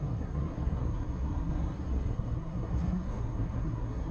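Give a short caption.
Tram's running noise heard from inside the car: a steady low rumble with a faint whine.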